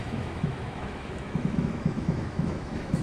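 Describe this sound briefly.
Berlin U-Bahn F-type train running into a station, heard from inside the car: a steady low rumble of wheels and running gear with irregular knocks.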